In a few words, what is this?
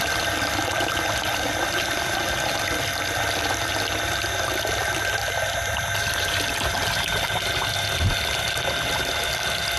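water pump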